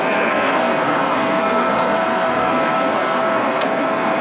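Steady machine hum and whir with a constant tone. A few faint clicks, one under half a second in and one about three and a half seconds in, as a metal control-cabinet panel is put back on.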